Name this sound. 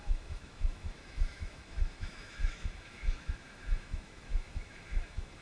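microphone thumps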